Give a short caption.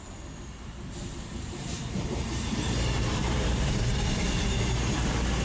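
CrossCountry Voyager diesel multiple unit running through the station at speed, its underfloor diesel engines humming under the rush and rumble of wheels on rail.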